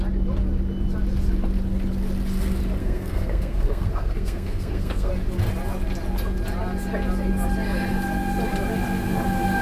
Sandton, South Africa - on a Gautrain into Jozi...
sounds and voices on a Gautrain from Pretoria into Johannesburg Park Station...